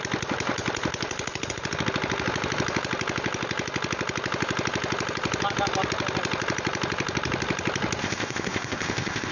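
Small single-cylinder diesel engine running steadily with a fast, even beat while it drives an irrigation water pump.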